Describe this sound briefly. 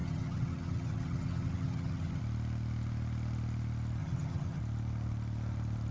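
Exhaust note of a 2019 Kawasaki W800 Street's air-cooled 773 cc parallel-twin engine through its stock exhaust, running steadily while the bike cruises. The note is low and even and holds nearly constant pitch.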